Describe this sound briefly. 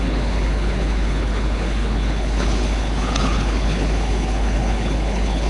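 Steady road traffic noise: a continuous rumble of passing vehicles with no pauses.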